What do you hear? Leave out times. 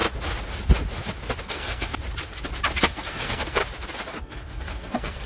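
Clear plastic packaging crinkling and rustling as a bean bag bed is pulled out of its box and unwrapped, with scattered crackles and a few dull thumps.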